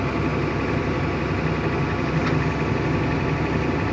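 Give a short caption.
Excavator's diesel engine running steadily, a low, even rumble with no change in speed.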